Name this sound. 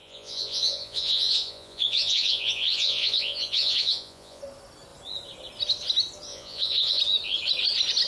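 bird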